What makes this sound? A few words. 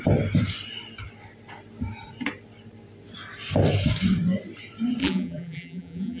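chopping block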